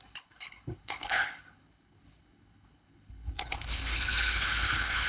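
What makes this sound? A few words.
induction cooktop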